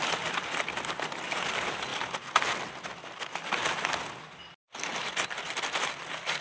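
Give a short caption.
Dry leaf litter and twigs rustling and crackling as a hand digs through them to pick mushrooms, with two very short gaps.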